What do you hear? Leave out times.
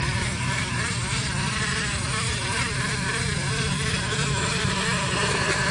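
Electric drivetrain of an Axial RBX10 Ryft RC rock bouncer, its brushless motor and gears whining as the truck crawls over sand and rock. The whine wavers up and down with the throttle.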